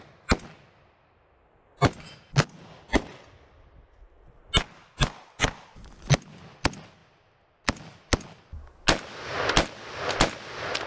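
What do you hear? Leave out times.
Short-barrelled .308 AR-10 rifle firing strings of semi-automatic shots, about two dozen sharp reports with echoing tails.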